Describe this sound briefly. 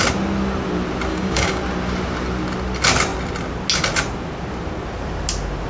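Budgerigar's beak pecking and nibbling at a plastic cage toy and the wire floor: irregular sharp clicks and taps, some single, some in quick clusters.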